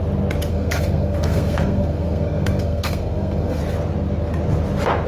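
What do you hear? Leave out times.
Two metal scrapers scraping, chopping and tapping on the steel plate of a rolled-ice-cream freezer as the cream base is mixed and spread while it freezes.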